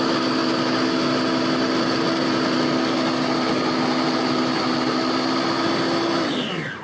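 Freshfoods Cook n Blend baby food maker's blender motor running steadily as it chops steamed butternut squash and peas into a chunky puree, then winding down with a falling pitch and stopping about seven seconds in.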